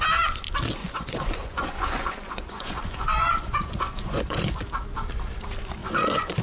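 Domestic poultry calling in short honking squawks, about one every three seconds. A few sharp clicks come from a fillet knife working through a chum salmon's thick skin and backbone.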